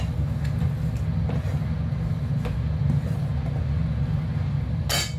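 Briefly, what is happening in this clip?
Mung bean stew boiling in a pan on a gas stove: a steady low rumble.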